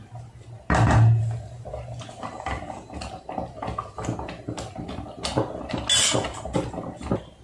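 A spatula stirring a thin semolina and water mix in a nonstick pan, with irregular knocks and scrapes against the pan. There is a louder clatter about half a second in and a sharp scrape a little past halfway, over a low steady hum.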